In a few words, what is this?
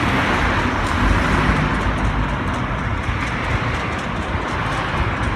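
ambient noise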